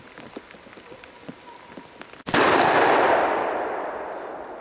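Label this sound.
gunshot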